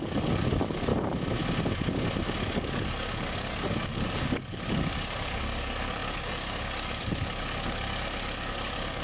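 Claas Arion tractor's diesel engine running steadily with a trailed potato harvester hitched behind. The sound dips briefly about four and a half seconds in.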